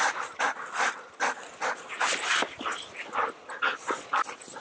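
A dog panting hard and fast, about two to three breaths a second, winded from bounding through knee-deep snow.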